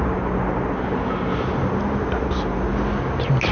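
Room tone: a steady low hum with background noise, a few faint ticks, and one short click near the end.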